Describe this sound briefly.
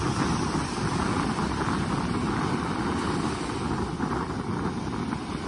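Small waves breaking and washing up a sandy beach, with wind buffeting the microphone in a steady low rumble.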